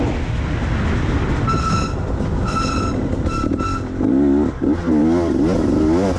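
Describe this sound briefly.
Dirt bike engine revving up and down again and again as the throttle is opened and closed, with a few short high-pitched tones now and then.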